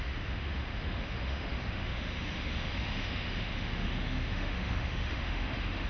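Steady city street traffic noise: a low rumble under an even hiss, with vans passing close by.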